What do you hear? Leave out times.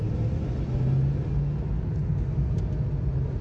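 1982 Ford Mustang GT's 5.0-litre V8 pulling under acceleration, heard from inside the cabin.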